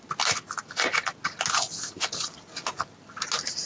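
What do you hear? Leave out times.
Paper pages of a disc-bound planner being handled and turned: an irregular string of light rustles and clicks as the sheets move on the binding discs.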